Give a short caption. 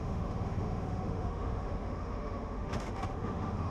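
Motorcycle engine running steadily over a rough gravel road, with low rumble from wind and the road surface.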